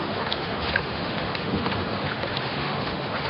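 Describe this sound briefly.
Waterfront ambience fading in from silence: a steady hiss of wind and lapping water with small scattered ticks.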